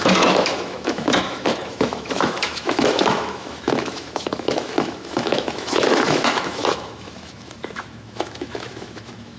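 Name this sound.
footsteps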